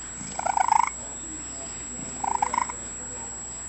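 Cat purring, a rough pulsing sound that comes in short bursts about every two seconds, over a steady high whine.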